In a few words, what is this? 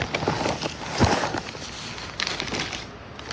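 food wrapper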